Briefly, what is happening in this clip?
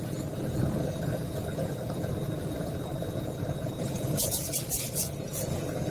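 Dried meat frying in hot oil in a pan.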